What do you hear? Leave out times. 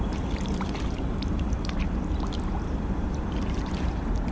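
Shallow lake water sloshing and dripping as a small coin is rinsed and rubbed clean by hand, with scattered small splashes and clicks over a steady low rumble.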